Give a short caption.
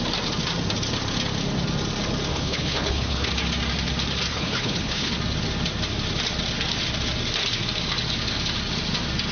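Kubota B2650 tractor's diesel engine running steadily, with a loud rushing hiss over its low rumble.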